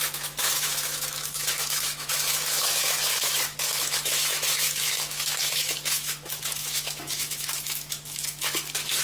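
Aluminium foil crinkling and crackling continuously as it is folded and pressed by hand around a frozen stock cube.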